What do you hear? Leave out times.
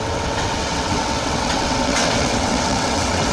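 TGM4 diesel-hydraulic shunting locomotive moving a string of wagons slowly past, its diesel engine running steadily.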